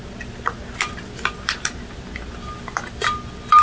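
A dozen or so faint, scattered clicks and taps as a ceramic light-up tree with plastic bulbs is handled and turned, with a faint thin high tone near the end.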